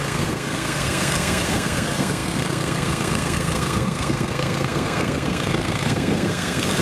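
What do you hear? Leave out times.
Motorbike engines running steadily at road speed, mixed with heavy wind and road noise on a microphone moving along with the bikes; the wind swells a few times.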